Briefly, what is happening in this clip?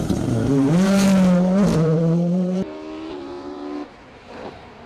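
Rally cars driven flat out on a tarmac stage, several in turn. Their engines rev hard, rising in pitch and dropping back again and again through gear changes. The sound is loudest as a car passes close by.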